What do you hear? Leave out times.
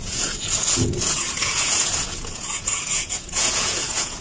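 Vegetable peeler scraping along a large raw carrot in quick repeated strokes, stripping off the peel.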